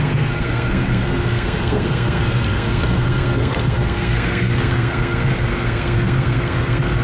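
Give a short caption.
Steady machine hum with a low rumble throughout. Scattered light clicks and taps over it come from hands bending bare copper bonding wire and fitting it into a copper lay-in lug clamp.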